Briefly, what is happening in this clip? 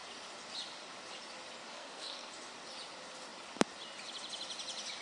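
Wild birds chirping over a steady background hiss.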